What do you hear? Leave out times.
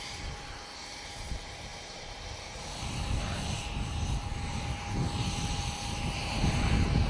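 Jet engines of a Chengdu J-20 stealth fighter running as it taxis: a steady whine over a low rumble.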